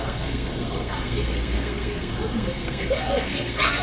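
Supermarket background: indistinct voices in brief snatches over a steady low hum.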